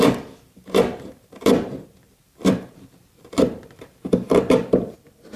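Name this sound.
hand saw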